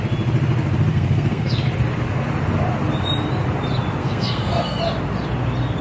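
A few short, high bird chirps over a steady low mechanical hum.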